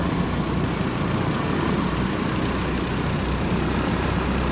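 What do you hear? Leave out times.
Airbus H145 helicopter running on the ground with its main rotor turning, its twin turboshaft engines and rotor giving a loud, steady sound that holds level without rising or falling, ahead of lift-off.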